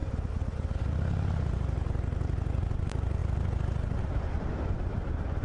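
Harley-Davidson Iron 883's air-cooled V-twin engine running while riding, heard through a helmet-mounted microphone with a heavy low rumble of wind. A single sharp click comes about two and a half seconds in.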